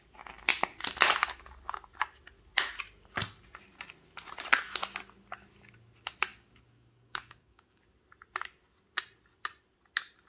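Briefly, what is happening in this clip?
Thin plastic wrapper crinkling and tearing as it is peeled off plastic surprise-toy eggs, in irregular bursts with sharp clicks and snaps of the plastic shells.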